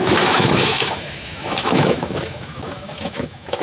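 Rustling and scraping with a few knocks as a cardboard box holding the parts of a cordless brush cutter is pulled close and handled, loudest about a second in and again around two seconds. A steady high-pitched whine runs underneath.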